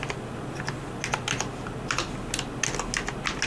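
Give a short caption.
Typing on a computer keyboard: irregular runs of quick key clicks with short pauses between them, fairly quiet.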